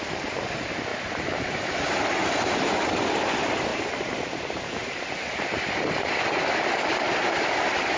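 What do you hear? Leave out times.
Sea waves breaking and washing onto the shore.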